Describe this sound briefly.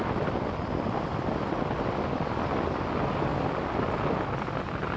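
Steady rushing wind and low rumble inside a moving aerial tramway cabin travelling along its cables.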